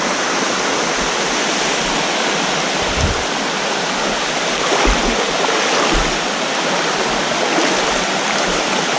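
Steady rush of flowing stream water, with a few dull low thumps around the middle.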